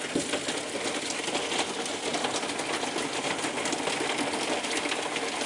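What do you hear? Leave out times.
Hail and rain pelting down in a heavy storm.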